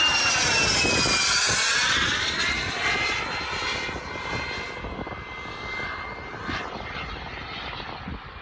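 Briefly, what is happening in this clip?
K102G4 jet turbine of a Top RC Cougar model jet in flight: a steady high turbine whine over jet roar that drifts in pitch.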